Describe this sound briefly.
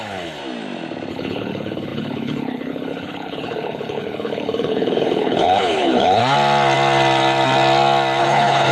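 Mini chainsaw cutting through mango wood.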